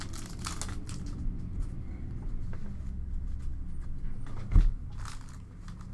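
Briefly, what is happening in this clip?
Foil wrappers of Upper Deck Allure hockey card packs being torn open and crinkled by hand, one pack after another, in a steady run of sharp rips and rustles.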